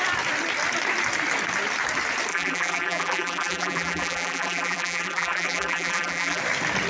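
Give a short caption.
Theatre audience applauding steadily through an opera curtain call.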